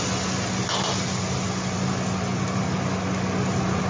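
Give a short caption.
Sauce sizzling in a carbon-steel wok as a steel ladle stirs it, over the steady low rumble of a high-flame gas wok burner.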